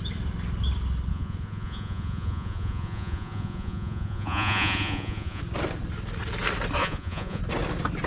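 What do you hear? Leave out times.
Hand tubing cutter being turned around a copper water pipe, with faint small clicks.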